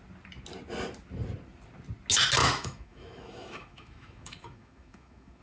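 Aluminium beer can of Sapporo Black Label being picked up and its pull-tab cracked open with a sharp snap about two and a half seconds in, followed by a short hiss. A couple of light knocks from handling the can come before it.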